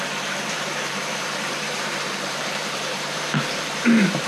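Steady machine hum and hiss in the room, broken about three and a half seconds in by a sharp knock as small plastic test tubes are set down on a table, followed half a second later by a brief louder sound.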